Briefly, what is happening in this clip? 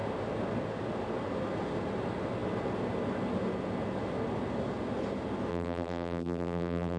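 Steady roar of Boeing 737 jet engines as heard from the flight deck, with engine 1 being turned by its starter and the other engine running. Engine 1 does not light: this is the sound of a no-ignition start.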